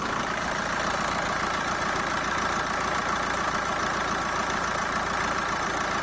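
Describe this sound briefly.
Opel Astra H's Z17DTH 1.7 CDTI four-cylinder turbodiesel running.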